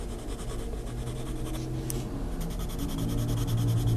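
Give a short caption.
Coloured pencil rubbing and scratching across paper in continuous coloring strokes.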